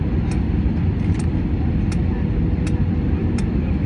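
Steady cabin noise of a four-engine Airbus A340 airliner in flight on approach: a deep, even rumble of engines and airflow heard from inside the cabin, with a faint steady hum. Light, faint ticks come about every three quarters of a second.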